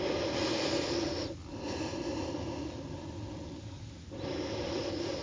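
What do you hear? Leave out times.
A woman's slow, faint breathing while holding a seated forward bend, two longer, louder breaths with a quieter one between them.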